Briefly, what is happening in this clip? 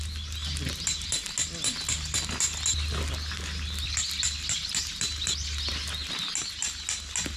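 Tent pegs being hammered into gravelly ground.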